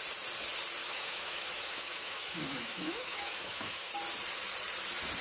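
Chicken pieces and vegetables sizzling steadily in a hot frying pan over a gas flame as they are stirred with a spoon.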